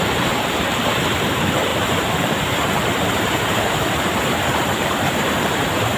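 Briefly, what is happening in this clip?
Steady rush of a small waterfall pouring into a pool, with shallow river rapids running over rocks close by.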